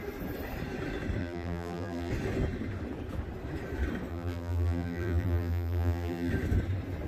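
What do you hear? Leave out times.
Doublestack container train's well cars rolling past close by: a steady rumble of steel wheels on rail.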